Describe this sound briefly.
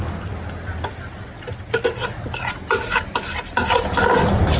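Dogs eating from a shared plate.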